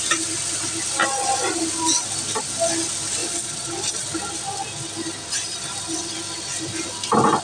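Wet leftover dough sizzling with a steady hiss on a hot iron griddle (tawa) as it is poured from a bowl and patted out by hand, with a few soft clicks. A short, louder knock comes near the end.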